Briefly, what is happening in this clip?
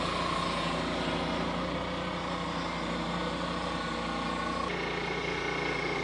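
Lucas swing-blade portable sawmill driven by a Kohler Command PRO V-twin engine: idling.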